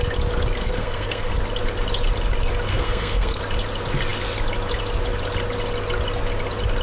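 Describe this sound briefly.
Aquarium water trickling and splashing, as from a filter outflow, over a steady hum.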